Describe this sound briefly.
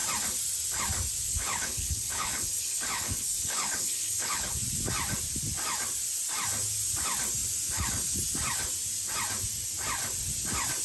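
Airless paint sprayer spraying.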